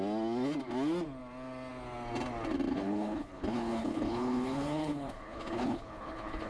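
Honda CR85 single-cylinder two-stroke dirt bike engine under way, its pitch climbing and dropping several times as the throttle is worked on and off.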